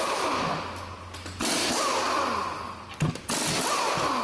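Pneumatic impact wrench loosening a car's wheel bolts: three bursts about two seconds apart, each followed by the air motor whining down in pitch once the trigger is let go. Two sharp clicks come just before the third burst.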